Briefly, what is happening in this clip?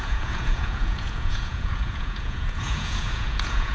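Hockey skate blades scraping and carving on rink ice in swelling strokes, over a steady rumble of wind on a helmet-mounted camera's microphone, with scattered sharp clacks of sticks and puck.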